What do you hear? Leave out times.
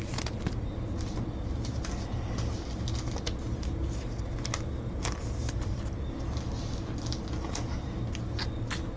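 Light, irregular clicks and ticks of trading cards and foil packs being handled on a table, over a steady low hum.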